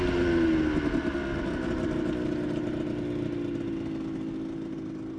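Aprilia MX125 single-cylinder two-stroke engine coming off the throttle, its pitch dropping and settling into a steady idle that grows gradually quieter.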